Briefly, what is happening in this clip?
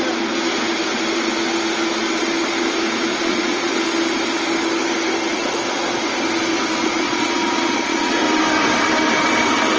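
Vitamix 5200 blender running continuously, churning a thick frozen-fruit smoothie while the tamper pushes the mix down into the blades.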